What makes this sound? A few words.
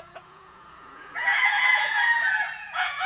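rooster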